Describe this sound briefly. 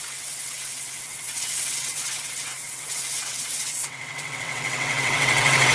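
A shop machine's motor running steadily, a low hum and a high whine over hiss.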